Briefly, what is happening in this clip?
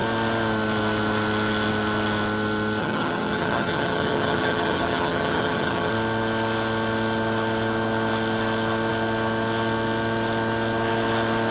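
Electric motor and propeller of an FPV flying wing under power in cruise, heard faintly through a tiny onboard microphone as a steady hum.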